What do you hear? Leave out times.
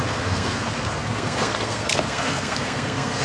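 A towboat's engine idling with a steady low hum, with wind buffeting the microphone and a few scattered knocks.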